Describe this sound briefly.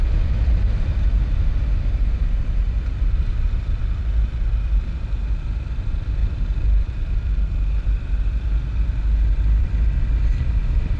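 Motorcycle cruising at a steady speed, its engine running under a heavy, steady rumble of wind on the microphone.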